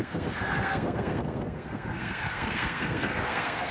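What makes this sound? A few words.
wind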